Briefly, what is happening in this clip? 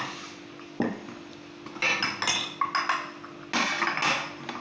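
Porcelain cup and saucer clinking against each other and against a metal serving tray as they are handled and set down.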